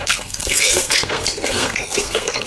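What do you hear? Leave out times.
Close-miked eating sounds: a person chewing spicy sauced fried chicken and noodles, with chopsticks clicking against plates.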